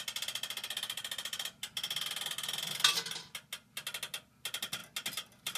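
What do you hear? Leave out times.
1931 U.S. Digger Mfg. Co. (Mutoscope) coin-operated crane digger running through its play cycle.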